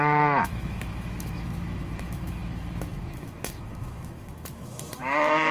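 Cattle mooing twice: one call lasting just under a second at the start, another about five seconds in. Each call falls in pitch as it ends.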